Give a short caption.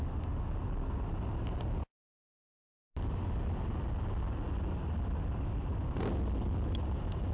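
Road traffic, cars and buses running past as a loud, steady rumble.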